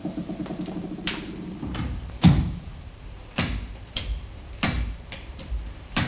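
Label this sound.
grease gun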